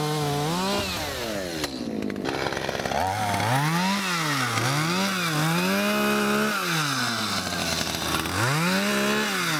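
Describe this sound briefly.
Two-stroke chainsaw revved up and down again and again.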